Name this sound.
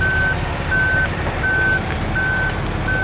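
backup alarm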